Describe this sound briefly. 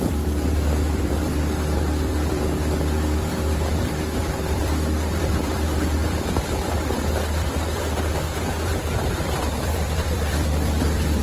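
Outboard motor of a coaching launch running steadily underway, a deep, even drone with a fainter hum above it.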